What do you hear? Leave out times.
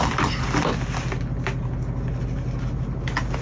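A few sharp clicks and snaps of a doll's plastic packaging tray being handled.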